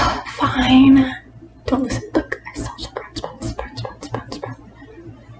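A woman lets out a breathy exhale and a short hum, then whispers quietly to herself for a few seconds.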